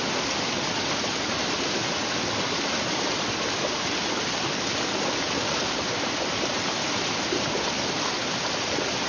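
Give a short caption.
Muddy stream water rushing steadily down a small waterfall over rock and tree roots.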